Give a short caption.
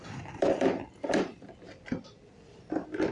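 Whiteboard being wiped with a board duster: irregular short rubbing strokes across the board, with scattered sharp knocks.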